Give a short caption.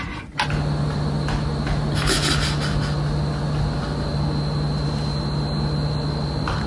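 Several quick sharp clicks.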